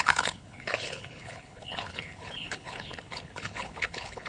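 Giant panda chewing a bamboo shoot: irregular crunching and snapping bites, loudest in the first half second.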